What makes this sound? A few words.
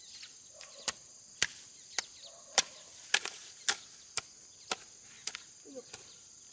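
chopping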